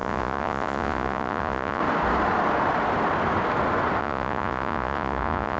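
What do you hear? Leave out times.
Steady, even rumble and hiss of airport and road-traffic noise, with no single aircraft passing or changing in pitch.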